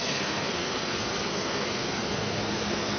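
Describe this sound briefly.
Linear automatic-tool-changer CNC router running: a steady loud hiss of machine noise.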